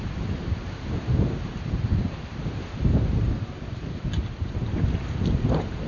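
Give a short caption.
Gusty wind buffeting the camcorder microphone.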